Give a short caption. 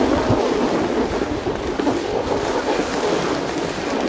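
Skis sliding and scraping over packed snow while wind rushes across the helmet-camera microphone.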